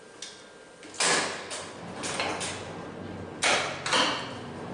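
Ceiling-mounted X-ray tube being moved on its overhead rails: three loud clunks with sliding noise between them, starting about a second in, and a steady low hum underneath.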